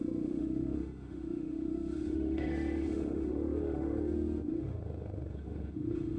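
Honda CRF150L dirt bike's single-cylinder four-stroke engine running under changing throttle while riding a trail, its drone swelling and easing several times. A short high-pitched tone sounds a little over two seconds in.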